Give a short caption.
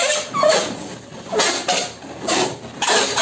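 Hands rubbing and squeezing an inflated latex balloon, making rubbery squeaks.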